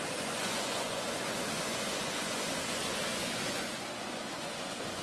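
Ocean surf breaking on a beach: a steady rush of waves.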